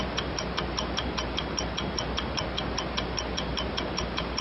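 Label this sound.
ticking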